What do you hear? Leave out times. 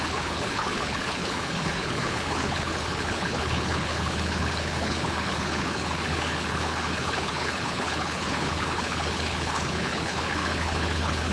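Small stream running with a steady trickle and gurgle of water.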